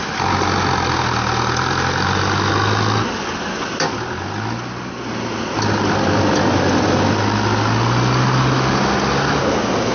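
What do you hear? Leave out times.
Mahindra tractor's diesel engine working a front loader, its speed rising and falling repeatedly as the tractor scoops gravel and drives to the tipper truck.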